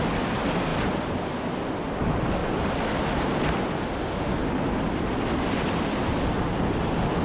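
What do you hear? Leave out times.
Whitewater rapids rushing and churning steadily around a kayak running through them, with wind buffeting the microphone.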